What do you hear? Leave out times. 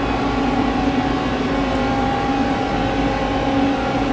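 Steady mechanical hum with several fixed tones, unchanging throughout, from a powered-up Nakamura Tome TMC-15 CNC turning center idling with its door open and not cutting.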